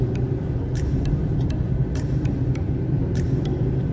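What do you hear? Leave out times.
Inside a moving car's cabin: a steady low rumble of engine and tyre noise at road speed.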